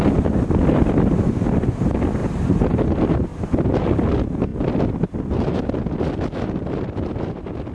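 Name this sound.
wind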